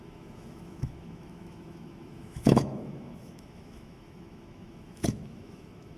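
Curved metal labyrinth seal segments from a steam turbine being handled and knocking against the metal casing: a light tap about a second in, a loud clank near the middle that rings briefly, and another clank near the end.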